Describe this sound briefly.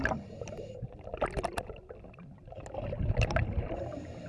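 Scuba diver breathing underwater through a regulator.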